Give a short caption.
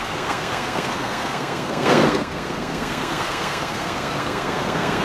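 Sea rushing past a sailing yacht under way, a steady wash of water and wind.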